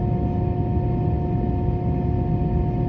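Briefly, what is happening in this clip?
Inside an Airbus airliner's cabin, the jet engines run at a steady low power: a constant low rumble with a steady hum of several fixed tones.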